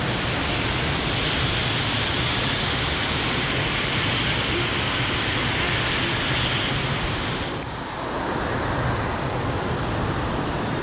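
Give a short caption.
Steady, loud rush of water from a FlowRider surf simulator, its pumped sheet of water pouring up the padded incline.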